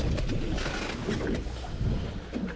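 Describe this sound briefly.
Wind buffeting the microphone and water against the hull of a drifting small boat, with many small knocks and clicks from handling a fish, line and lure at the gunwale.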